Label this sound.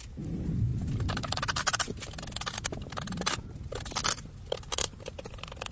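cordless drill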